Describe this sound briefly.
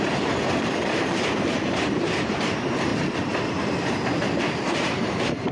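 R68A subway train running along the elevated line into the station and past, with a steady rumble and clatter of steel wheels on rail.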